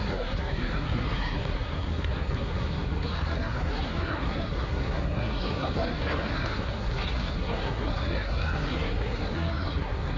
板橋石雕公園, Banqiao Dist., New Taipei City - Children Playground
in the park, Children Playground, Bird calls
New Taipei City, Taiwan, 29 July, ~17:00